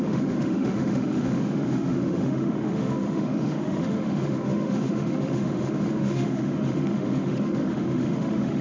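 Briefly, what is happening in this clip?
Steady, loud engine and airflow noise of a jet airliner in flight, heard inside the cabin by the window.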